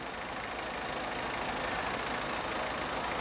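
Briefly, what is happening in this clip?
A fire engine's engine running steadily close by, with an even low throbbing beat under a wide wash of street noise.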